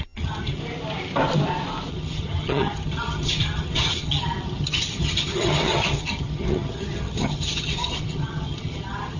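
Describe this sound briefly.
Ground beef and oil starting to sizzle quietly in an enamelware stockpot.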